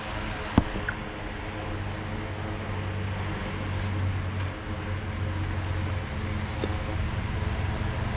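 Steady mechanical hum with a low rumble that swells twice, and a single sharp click about half a second in.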